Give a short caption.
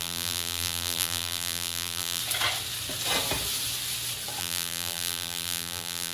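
Chopped bell peppers, onions and celery sizzling in hot oil in a wok, stirred with a wooden spatula and tossed.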